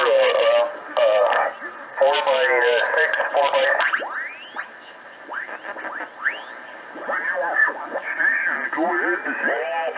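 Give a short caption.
Amateur radio operators' voices received on the 40-metre band by a BITX40 single-sideband transceiver, coming from its speaker thin and narrow-sounding.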